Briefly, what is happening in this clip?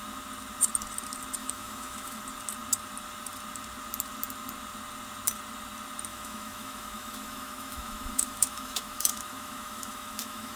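Aviation tin snips cutting rusty steel plate: scattered sharp metallic snips and clicks.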